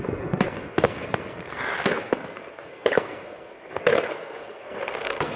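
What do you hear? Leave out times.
Aerial fireworks going off without a break.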